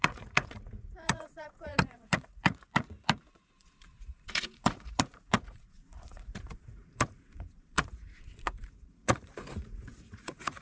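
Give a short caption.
Repeated hammer blows.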